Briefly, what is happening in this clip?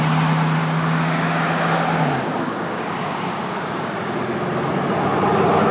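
Cars passing on a highway one after another, the tyre and engine noise swelling and fading with each pass.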